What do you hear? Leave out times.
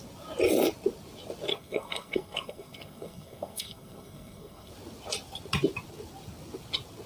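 Close-miked chewing of martabak telor, a pan-fried pastry filled with egg and meat, dipped in cucumber pickle: small wet mouth clicks and smacks.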